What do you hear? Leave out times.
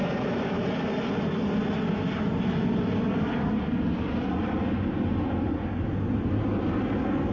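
An airliner's engines passing close by.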